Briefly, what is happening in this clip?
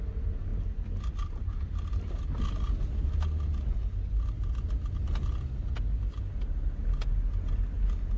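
Car driving on an unpaved dirt road, heard from inside the cabin: a steady low rumble of tyres and engine with scattered light clicks and knocks from the rough surface.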